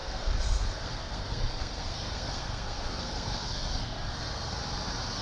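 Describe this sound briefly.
Outdoor ambience under a building thunderstorm: birds chirping now and then over a steady background hiss.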